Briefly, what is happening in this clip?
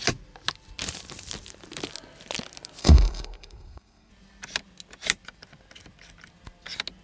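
A string of plastic clicks, knocks and handling noises as the interior controls of a new SUV are worked by hand: window switches, the sun visor and an air-vent slider.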